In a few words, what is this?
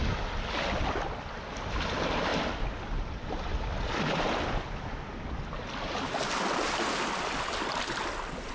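waves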